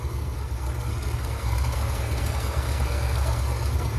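Ford 390 V8 in a 1974 F250 idling steadily, heard with the hood open.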